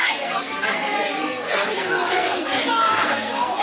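Indistinct chatter: several voices talking over one another in a room.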